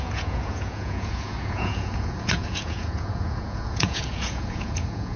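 Two sharp clicks of handling while eating, a louder one about two seconds in and a fainter one about three and a half seconds in, over a low steady background noise.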